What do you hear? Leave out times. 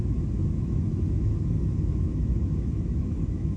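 Steady low rumble of jet airliner cabin noise on final approach, with the wing flaps extended, heard from a window seat.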